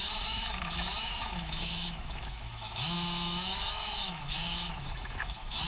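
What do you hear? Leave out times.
26cc two-stroke gas engine of a Losi 5ive-T 1/5-scale RC truck, heard close up from a camera mounted on the truck, revving up and down with the throttle as it drives.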